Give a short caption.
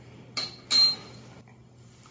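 Hammer blows driving a number five round leather hole punch through belt leather.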